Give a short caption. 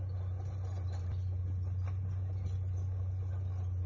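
Diesel engine of heavy earthmoving equipment running steadily, a low even drone with mechanical clatter above it.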